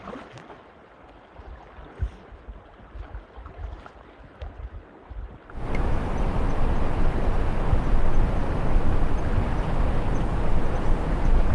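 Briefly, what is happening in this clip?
Shallow river water rushing and splashing around an inflatable raft as it is dragged through the current.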